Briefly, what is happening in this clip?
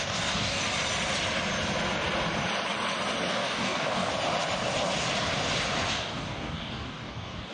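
Jet engines of a Boeing 737-700 airliner on final approach, the roar and hiss growing steadily louder as it nears.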